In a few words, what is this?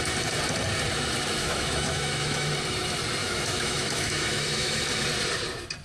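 engine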